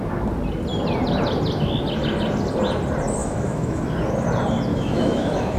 Au bord du Sierroz, essais de la sono du festival Musilac sur l'esplanade du lac du Bourget, avant cinq soirées fortes en décibels.